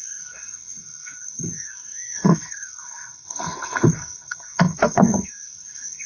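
A handful of short, hollow knocks and thuds against a small wooden boat as a pole is worked alongside it, the loudest a little past the middle. Under them runs a steady high insect drone, with scattered bird chirps.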